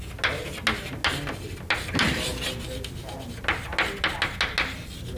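Chalk writing on a blackboard: a string of sharp taps and short scratches as the letters go down, ending in a quick run of about six taps.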